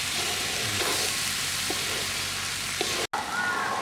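Boiled gram seeds (black chickpeas) with onion and green chili sizzling in hot oil as they are stir-fried in a wide pan, a spatula turning them with a few faint clicks against the pan. The sound breaks off for an instant about three seconds in.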